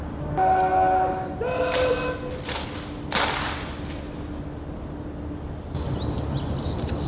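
A drawn-out shouted drill command in two long held syllables, followed by three or four sharp clacks as an honor guard brings its rifles down from present arms.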